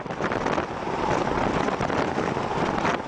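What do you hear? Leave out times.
Steady wash of sea water along a ship's hull.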